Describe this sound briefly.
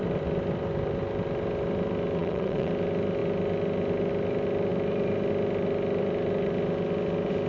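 Steady mechanical hum of a running motor, with several steady tones and no change in level.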